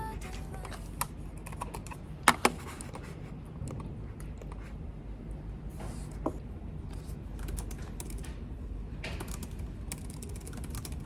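Computer mouse and laptop keyboard in use: scattered clicks, with a sharp double click about two seconds in, then a run of laptop key taps near the end, over a low steady background hum.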